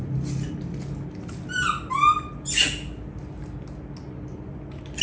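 Baby monkey giving short high-pitched squeaky calls: two close together about one and a half seconds in, a brief squeak just after, and another near the end.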